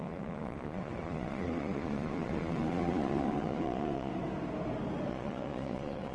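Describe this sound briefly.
Madrid Metro train running through an underground station.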